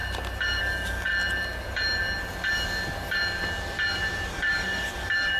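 Approaching commuter train's warning bell ringing steadily, about three strokes every two seconds, over a low steady rumble.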